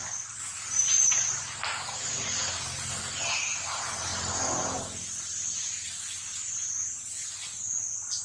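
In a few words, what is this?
insects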